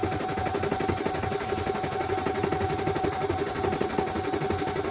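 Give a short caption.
CNY E900 embroidery machine stitching a design: a very fast, even clatter of needle strokes over a steady motor whine, played back at double speed.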